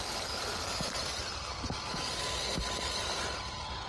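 Amewi Gallop 2 1/10-scale RC crawler creeping over a gravel trail: steady motor and drivetrain noise, with a few sharp clicks as the tyres knock over stones and twigs.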